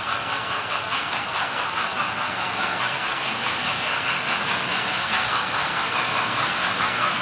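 Model railway trains running on the layout: a steady whirr of small electric motors and wheels rolling over the track, with faint clicking from the rail joints.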